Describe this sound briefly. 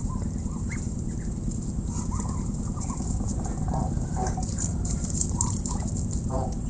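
A flock of domestic geese and Muscovy ducks foraging for food, with scattered short, soft pecking, dabbling and murmuring sounds from their bills.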